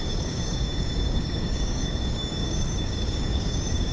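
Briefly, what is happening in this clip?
Night forest insect chorus: several insects trilling steadily on different high pitches, one of them pulsing in an even rhythm, over a low, even background hiss.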